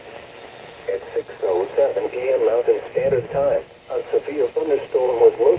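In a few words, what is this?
weather radio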